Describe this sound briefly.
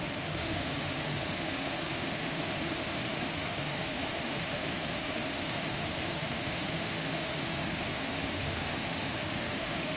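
Vibratory finishing machine running steadily, its bowl of pyramid-shaped abrasive media churning and rattling as the media and parts are separated over the separation screen.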